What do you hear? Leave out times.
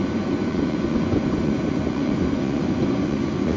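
Cummins ISL9 diesel engine of a 2010 NABI 40-foot suburban transit bus, heard from the rear of the passenger cabin, running steadily. It eases off briefly.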